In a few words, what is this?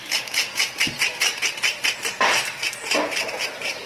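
rooster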